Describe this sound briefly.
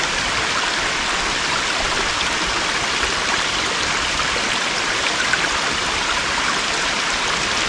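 Steady rush of running water from a stream, with a few faint short chirps over it.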